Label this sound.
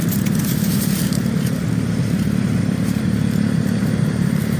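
engine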